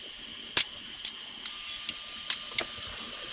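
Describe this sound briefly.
Light clicks and taps of cedar plywood pieces being handled and set down on a table saw's top, scattered and irregular.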